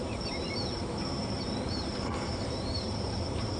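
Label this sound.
cricket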